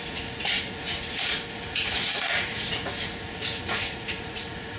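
A CD and its plastic jewel case being handled: a run of short, sharp plastic clicks and rattles, the loudest cluster about two and a half seconds in.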